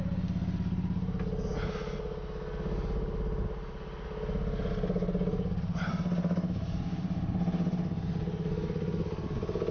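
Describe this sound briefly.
Knocks and handling clatter around a backhoe loader.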